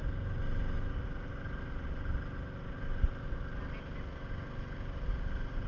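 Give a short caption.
Small Rhino speedboat's outboard motor running underway, with a steady rush of wind and water.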